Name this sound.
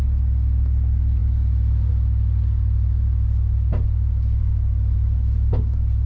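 pickup truck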